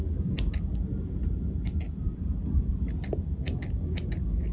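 Small scissors snipping nose hair: a dozen or so faint, sharp snips at an uneven pace.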